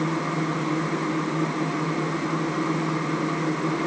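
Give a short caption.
Steady machine hum with an even hiss over it, unchanging, like a running appliance motor or fan.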